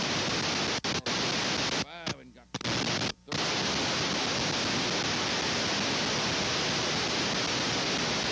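Steady hiss from an old videotape soundtrack. It cuts out briefly a few times between about one and three and a half seconds in.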